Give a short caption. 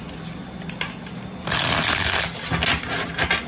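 A deck of cards being shuffled by hand.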